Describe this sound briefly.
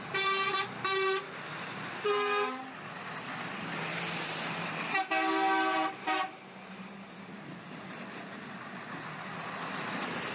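Heavy trucks rolling past in a convoy with their diesel engines running, and truck horns sounding in groups of short blasts.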